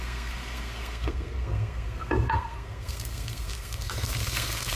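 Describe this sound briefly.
Seasoned chicken breast fillet frying in melted butter in a nonstick pan.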